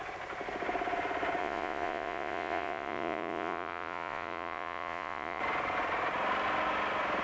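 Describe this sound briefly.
Hanomag R12 tractor's single-cylinder two-stroke diesel running steadily with a fast beat while its finger-bar mower cuts grass.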